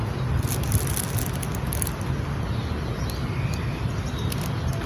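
Outdoor ambience: a steady low rumble with a few faint bird chirps about three and a half seconds in, and some light high clicks in the first two seconds.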